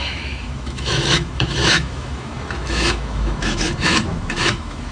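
Putty knife smearing paint across a painted wooden drawer front, a series of short rasping scrapes.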